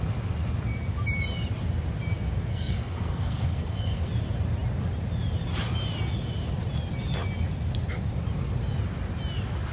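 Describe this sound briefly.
Small birds chirping throughout in short, falling notes, over a steady low rumble. A few brief sniffs come from corgis nosing through the grass close by.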